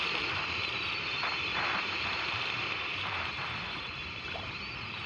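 Old television hissing and crackling with static, a steady noise that cuts in suddenly: the set has poor reception and its picture is breaking up.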